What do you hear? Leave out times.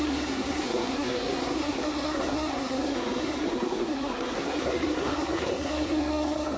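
Whipple-supercharged 2016 Ford Mustang GT's 5.0 L V8 running steadily at idle, freshly started after a no-start caused by an intermittent fuel pump.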